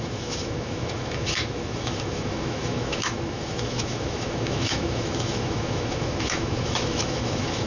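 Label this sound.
playing cards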